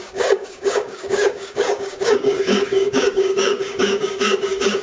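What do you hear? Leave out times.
Small crosscut backsaw sawing through a white oak blank in quick, even back-and-forth strokes, cutting out the waste around a plane tote.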